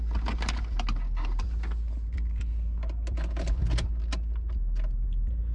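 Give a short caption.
Keys jangling and clicking as the key is worked in a Honda Accord's ignition; the engine does not start, its battery dead.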